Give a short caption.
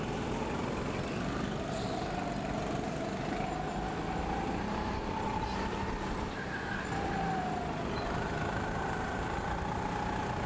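Go-kart engine running hard under the driver's seat, its pitch rising and falling over and over as the kart speeds up along the straights and slows for the corners.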